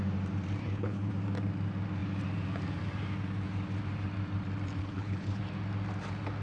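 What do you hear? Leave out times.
Steady low hum of a distant motor running, with faint clicks and taps of a plastic motorcycle helmet shell being handled.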